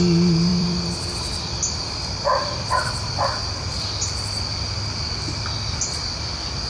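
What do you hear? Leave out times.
A steady chorus of crickets at dusk.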